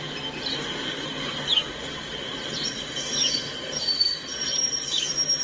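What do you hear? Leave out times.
A very slow freight train of boxcars rolling past.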